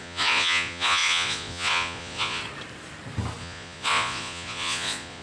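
A metal spoon clinking and scraping against a stainless steel blender jar and mixing bowl while blended masala paste is scraped out. It comes as a series of sharp, separate clinks, the loudest about three and a half seconds in.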